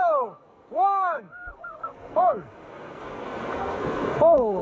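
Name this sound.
river rapids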